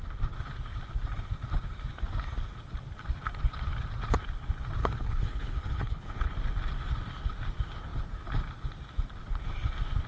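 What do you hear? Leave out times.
Full-suspension mountain bike rolling down a dirt and gravel trail, heard from a handlebar-mounted camera.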